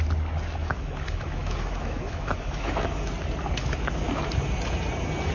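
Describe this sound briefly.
Footsteps, with a few light irregular clicks, over a steady low rumble.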